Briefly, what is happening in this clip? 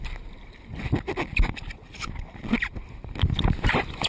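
Ocean surf sloshing and splashing against a waterproof action camera held at water level, with sharp knocks of hands on its housing.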